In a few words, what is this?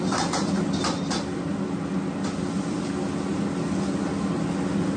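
wok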